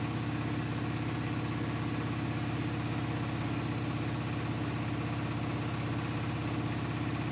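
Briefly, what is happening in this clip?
Engine-driven rice milling machine running steadily with a continuous drone.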